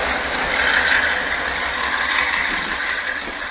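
Freight train's GE diesel-electric locomotive moving away at the tail of the train, its engine and wheel-on-rail noise fading steadily.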